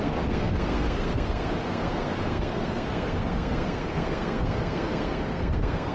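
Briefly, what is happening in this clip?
Steady rushing noise of wind and heavy rain.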